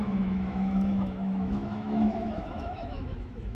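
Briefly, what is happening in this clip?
Porsche Boxster engine revving hard as the car accelerates away.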